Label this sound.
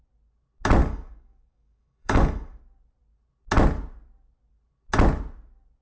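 thud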